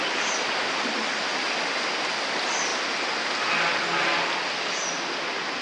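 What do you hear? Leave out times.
Steady rushing of a river flowing in the valley below, with a few faint high chirps over it.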